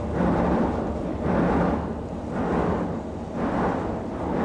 Norrmalm, Stockholm, Suecia - trains, cars and water
Creuament de camins, ponts i transports.
Crossing roads, ports and transport.
Cruce de caminos, puentes y transportes.